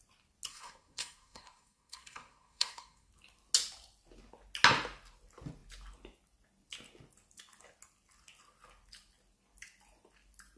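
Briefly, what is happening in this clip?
Close-up mouth sounds of a man chewing meat that he eats with his fingers: chewing with wet smacks at irregular intervals.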